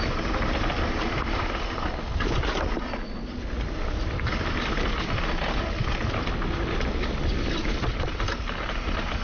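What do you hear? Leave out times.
Downhill mountain bike ridden fast down a dirt trail: a steady rush of wind on the microphone and tyre noise, with frequent rattles and knocks from the bike over bumps.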